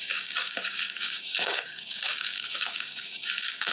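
Plastic bubble wrap crinkling and tearing as it is pulled open by hand, with a sharp crackle about one and a half seconds in and a louder one near the end.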